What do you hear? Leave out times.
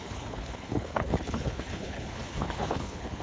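Sea surf breaking and foaming over rocks, with strong wind rumbling on the microphone throughout.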